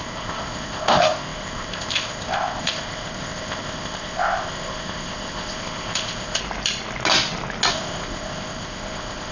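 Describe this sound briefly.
Chicken adobo simmering in a nonstick wok, with a faint steady bubbling hiss.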